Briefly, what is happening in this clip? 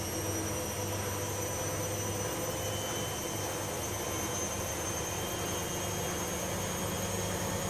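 Front-loading washing machine spinning up toward an 800 rpm spin: a steady motor whine that climbs slowly in pitch.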